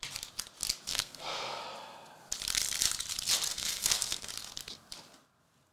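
A foil wrapper of a Panini Prizm basketball card pack being torn open and crinkled by hand, after a few light clicks of cards being handled about half a second in. The tearing and crinkling is densest through the middle and stops about a second before the end.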